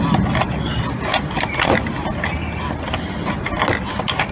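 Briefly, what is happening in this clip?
Irregular clicks and light taps from the oil filter housing cap of a Lexus IS220D being screwed in by hand, over a low steady rumble.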